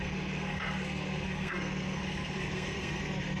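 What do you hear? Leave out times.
Large utility truck's engine idling steadily, with a few sharp clicks now and then.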